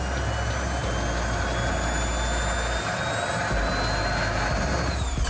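Cordless drill spinning a small diamond grit bit against ceramic wall tile, grinding at the glaze. The motor whine climbs slowly in pitch, holds, then drops away steeply about five seconds in as the drill winds down.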